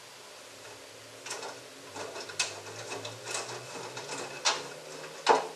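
LG front-loading washing machine drum starting to turn again during the final spin, its motor humming as the wet laundry tumbles. Sharp knocks from the load hitting the drum come about once a second, the loudest about five seconds in.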